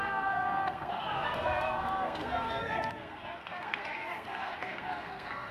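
Several young men's voices shouting long, drawn-out calls across a baseball field, overlapping one another. They are loudest in the first half, then fall to quieter calling.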